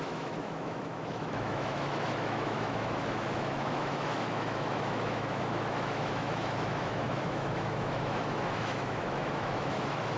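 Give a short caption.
Wind and rushing, splashing sea water with a boat engine droning steadily underneath.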